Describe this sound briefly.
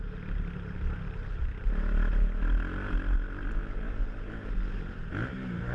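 Motocross bike engine revving hard and easing off as the bike is ridden round a dirt track.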